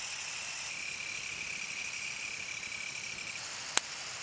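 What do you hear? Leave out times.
Steady high-pitched chorus of night insects in the forest.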